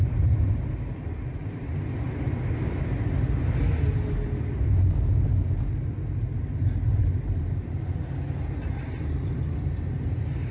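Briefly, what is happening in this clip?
A car driving along a road: a steady low rumble of engine and tyres on the road.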